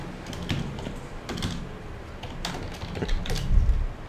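Typing on a computer keyboard: scattered key clicks at an uneven pace, with a heavier low knock near the end.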